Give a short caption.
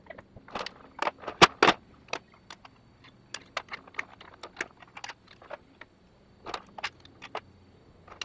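Steel skate parts and ball bearings clinking and knocking against each other and the steel bench top as they are fitted together: many sharp, irregular clicks in quick succession.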